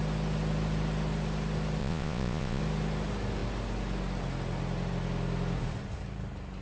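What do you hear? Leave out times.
Ford GPW's four-cylinder flathead engine running at idle.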